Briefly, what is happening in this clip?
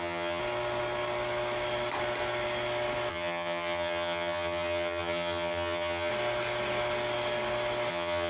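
A steady electrical hum, with a few short sharp taps of eggs being cracked against a stainless steel mixing bowl.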